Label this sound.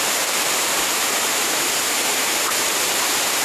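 stream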